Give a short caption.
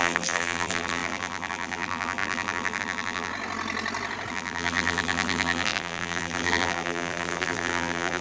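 Backhoe loader's diesel engine working under load as its front bucket digs into a gravel heap and lifts it, with stones crunching and scraping against the steel bucket.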